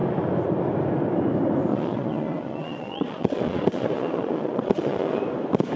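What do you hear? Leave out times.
Fireworks display: aerial shells bursting and crackling almost without pause, with many sharp bangs.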